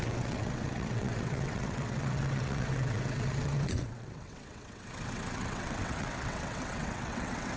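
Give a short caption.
Mazda Brawny's diesel engine idling steadily.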